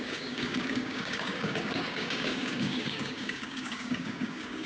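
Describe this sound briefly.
Hornby OO gauge model of a Coronation-class steam locomotive running on the layout: its electric motor whirring and its wheels clicking quickly over rail joints and points.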